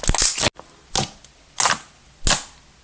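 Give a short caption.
Thick, glossy, creamy slime squeezed and pressed by hand, giving off bubble pops.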